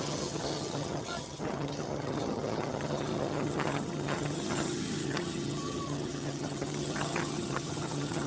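A vehicle engine running steadily, with wind buffeting the microphone; the engine note gets stronger about three seconds in.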